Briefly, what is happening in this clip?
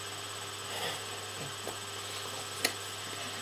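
Steady low electrical hum, with a few sharp taps and soft rustles of hands meeting and brushing against each other and a T-shirt while signing in American Sign Language.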